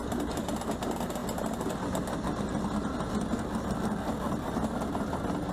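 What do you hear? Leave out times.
Diesel-electric locomotives, a Class 56 coupled to a Class 33, standing with their engines idling: a steady engine drone.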